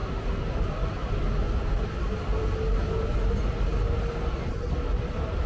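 Steady rumble of a moving passenger train heard from aboard, its wheels running on the rails, with a faint steady whine over it.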